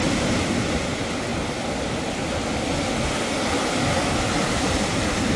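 Strong wind buffeting the microphone in a steady, fluttering rumble, over the wash of breaking surf.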